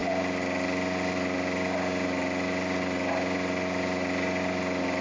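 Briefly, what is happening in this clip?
Small lawn mower engine running steadily at a constant speed without load.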